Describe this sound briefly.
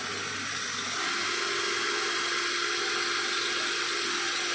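MailTank 32V brushed cordless hammer drill running steadily as its bit cuts into a thin-walled hollow steel tube.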